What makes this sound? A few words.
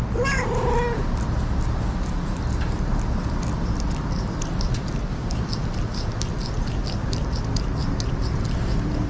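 cat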